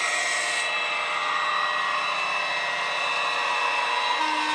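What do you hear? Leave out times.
Model Class 68 diesel locomotive's ESU LokSound sound decoder playing a diesel engine running under power through its passive radiator speaker, with the model's motor and wheels underneath, growing slightly louder as the locomotive comes closer hauling its wagons.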